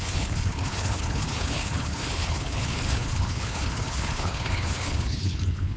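Wind rumbling on a handlebar-mounted action camera's microphone, with a steady hiss that drops away about five seconds in.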